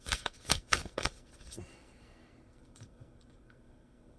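A deck of tarot cards being shuffled by hand, the cards slapping together in quick strokes about four times a second. The shuffling stops about two seconds in, leaving only faint room noise with a couple of soft clicks.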